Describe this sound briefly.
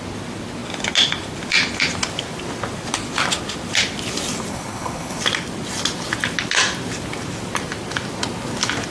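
Plastic housing parts of a 2009 Subaru Forester wiper switch being handled and fitted back together by hand.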